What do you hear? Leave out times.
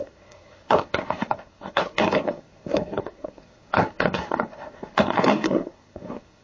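Littlest Pet Shop plastic toy figurines tapped along a wooden shelf, hopped as if walking. The taps come in quick runs, about six bursts with short pauses between them.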